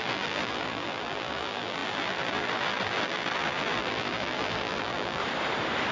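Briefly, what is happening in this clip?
Rushing sea water and wind noise.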